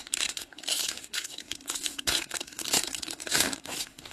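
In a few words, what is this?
card wrapper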